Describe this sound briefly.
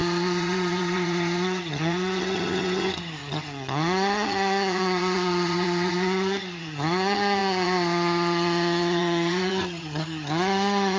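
Husqvarna 281XP two-stroke chainsaw ripping lengthwise along a log to saw planks.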